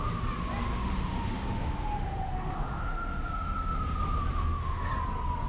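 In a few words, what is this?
siren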